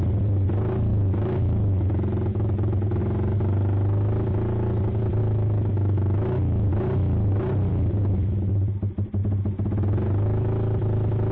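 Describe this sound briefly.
Yamaha R15 V3's single-cylinder engine running at idle through an aftermarket AR Austin slip-on exhaust, a steady loud note, with a few short sharp bursts over it.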